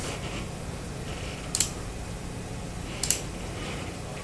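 Three faint computer mouse clicks, spaced about a second and a half apart, over quiet room tone, as wire segments are placed in a circuit drawing program.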